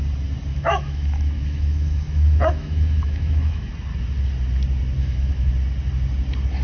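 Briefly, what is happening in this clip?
Dog barking a few times.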